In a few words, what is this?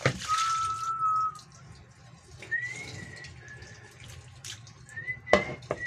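water splashing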